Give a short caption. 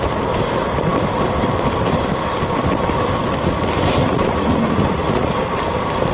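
Road bike rolling along a rough, patched tarmac path: a steady rumble and hiss from the tyres and the moving air.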